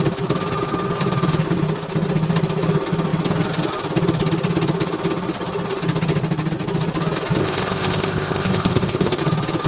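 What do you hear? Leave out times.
CNY E900 computerized embroidery machine stitching a design: a rapid, steady run of needle strokes while the hoop carriage moves.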